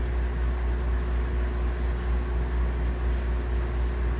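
Aquarium equipment running with a steady low hum and an even hiss, as from an air pump driving the tank's air-lift filter.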